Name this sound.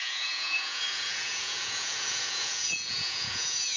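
angle grinder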